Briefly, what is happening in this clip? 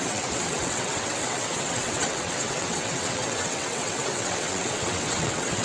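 Steady rushing of floodwater through a flooded street, an even hiss of water, with a few faint ticks.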